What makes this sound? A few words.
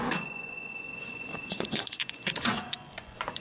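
microwave oven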